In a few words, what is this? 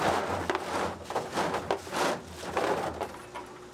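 food handling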